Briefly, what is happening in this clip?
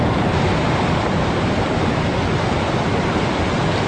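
Waterfall falling steadily, a loud, even rush of water.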